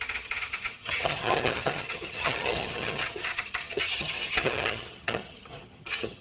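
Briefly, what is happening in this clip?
Plastic chrome trim and black bezel of a 2017 Mercedes-Benz C-Class LED headlight squeaking and creaking as the trim is forced off its plastic retaining tabs, in long stretches with short pauses.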